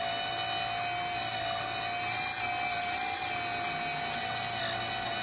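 Hydraulic pump of a 1:14 scale RC Komatsu PC800 excavator whining steadily at a high pitch while the arm and bucket dig.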